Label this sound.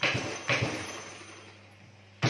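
metal clank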